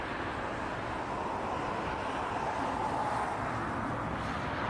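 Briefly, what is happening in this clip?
Steady outdoor roar of vehicle and aircraft engine noise at an airfield.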